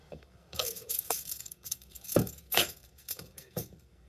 Sound effects > Objects / House appliances
Broken glass being moved
broken, glass, sweep